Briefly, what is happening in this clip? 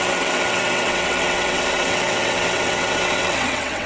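Preethi Zodiac electric mixer grinder running at speed, grinding thick tomato, carrot and coriander chutney with no water added.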